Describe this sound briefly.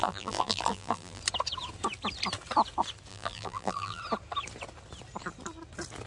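Hens clucking in many short, quick calls, with chicks peeping among them.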